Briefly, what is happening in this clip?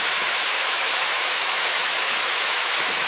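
Steady, even rushing hiss.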